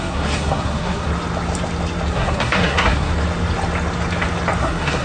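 Flour-coated butterflied chicken deep-frying in hot oil: a steady sizzle with scattered crackles and pops.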